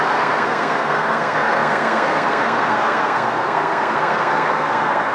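Steady wash of distant road traffic with a faint low hum underneath, even in level throughout.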